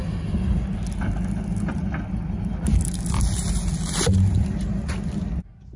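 Pickup truck engine idling with a steady low hum, with a single loud thump about four seconds in; the hum cuts off suddenly near the end.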